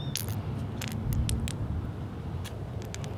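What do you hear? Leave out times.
Metal oil paint tubes crinkling and crackling as they are squeezed out onto a palette: an irregular scatter of sharp clicks and crackles.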